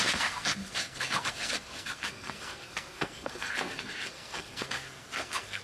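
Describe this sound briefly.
A scuffle.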